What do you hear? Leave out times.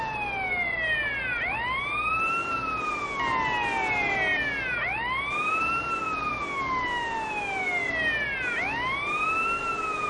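Bosnian police car siren in a steady wail.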